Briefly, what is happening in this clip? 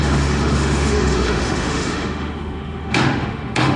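Demolition sounds.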